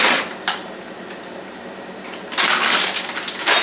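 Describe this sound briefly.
Plastic bag of shredded cheese crinkling and rustling as handfuls are pulled out.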